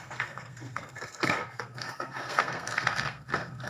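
A knife cutting through the stitching of a woven plastic seed sack, with the sack crinkling and rustling in many short, irregular crackles.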